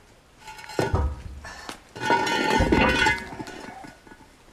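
Heavy metal manhole cover being lifted out of its frame and set aside: a clank with metallic ringing about a second in, then a louder grating scrape of metal on its rim and the cobbles, ringing as it goes, fading out by about four seconds in.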